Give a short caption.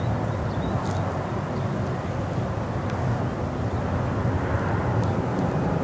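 Boeing 747SP's four jet engines heard from the ground as the airliner climbs out after takeoff: a steady, distant low rumble.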